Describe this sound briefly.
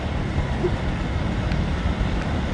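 Steady wind rushing over the microphone of a moving motorcycle, with engine and road noise underneath.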